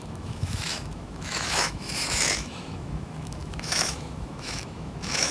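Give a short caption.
Sidewalk chalk scraping on concrete in about seven short strokes with brief pauses between them, drawing a hopscotch number.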